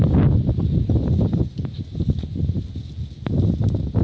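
Strong gusty wind buffeting the microphone: a loud, uneven low rumble that rises and falls, with a couple of sharp clicks near the end.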